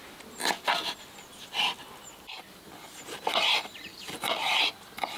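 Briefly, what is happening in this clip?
Kitchen knife slicing a yellow bell pepper on a wooden cutting board.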